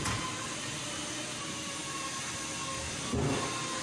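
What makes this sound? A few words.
awning leg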